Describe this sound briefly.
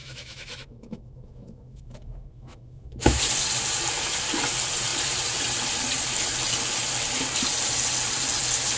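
A toothbrush scrubbing teeth in two short bursts.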